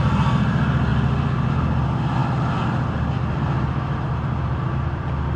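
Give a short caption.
NC Piedmont passenger train rolling past on curved track: a steady heavy rumble of coach wheels on the rails.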